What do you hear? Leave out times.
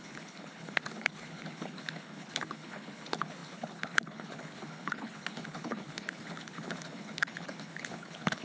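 Rain falling on and around a kayak: a steady hiss with irregular sharp ticks of drops landing close by.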